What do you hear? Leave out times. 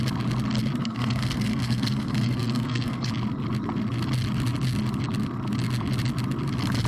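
Steady riding noise of a mountain bike on a gravel track, picked up close by a camera on the bike: a constant low rumble with continual rattling and clicking from the tyres and frame over the stones.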